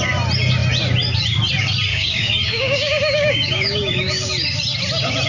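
Many caged cucak ijo (green leafbirds) singing at once at a songbird contest: a dense, continuous chorus of overlapping chirps and whistles, with people's voices calling underneath.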